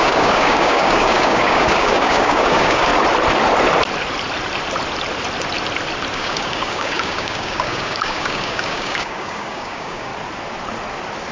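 Shallow stream rushing and splashing over rocks, loud and close. About three and a half seconds in, it cuts suddenly to a much softer, gentler flow of water that fades a little further near the end.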